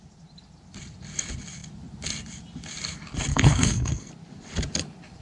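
Rustling and scraping of hands pulling wet pond weed off a fishing line close to the microphone: a string of short, irregular bursts, loudest about three seconds in.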